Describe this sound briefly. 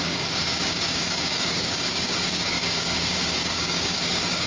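Tissue converting machinery running in a factory: a loud, steady din of motors and conveyors with several constant whining tones.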